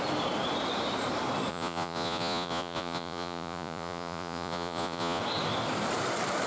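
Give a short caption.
Steady forest ambience: an even rushing noise with faint, scattered bird chirps.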